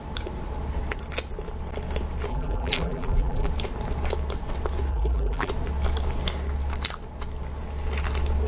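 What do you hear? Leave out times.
Close-miked chewing of soft taro-paste and black glutinous rice cake, with many short clicks from a plastic spoon scraping the plastic cup, over a steady low hum.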